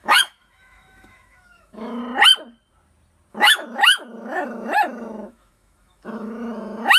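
A poodle barking in bursts: a single sharp bark, another, then a run of four and a closing pair. A lower drawn-out sound leads into several of the barks.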